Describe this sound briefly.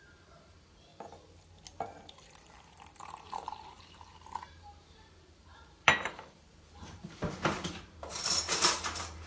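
Crockery being handled.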